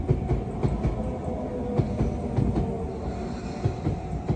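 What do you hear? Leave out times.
Sotetsu electric commuter train running into the station over points and rail joints.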